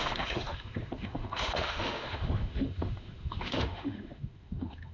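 A hooked smallmouth bass thrashing and splashing at the water's surface beside a boat, with a few sharp splashes and knocks about two seconds apart as it is landed by hand.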